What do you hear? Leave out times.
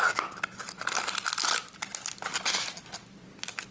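Blind-box foil wrapper being crinkled and torn open by hand to free a mini figure: a dense, irregular run of crackles and rustles.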